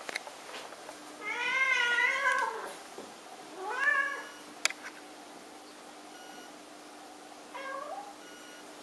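Burmilla cat meowing three times: a long wavering meow about one and a half seconds in, a shorter rising one about a second later, and a brief one near the end.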